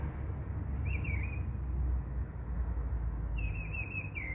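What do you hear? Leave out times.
Small birds chirping.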